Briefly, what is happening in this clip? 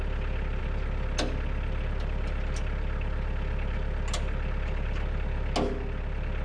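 Kioti compact tractor's diesel engine idling steadily behind a Woodland Mills WC68 PTO wood chipper. Several sharp metal clanks come through the idle as the chipper's infeed hopper and discharge chute are set up.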